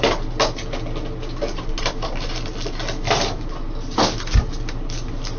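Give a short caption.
Hands opening a trading-card box and handling its packs: irregular clicks, taps and rustles of cardboard and wrapper.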